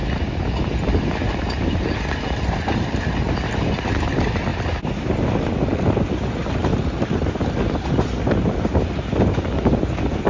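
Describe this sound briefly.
Passenger train running along the track.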